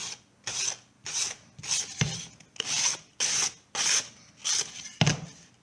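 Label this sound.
sandpaper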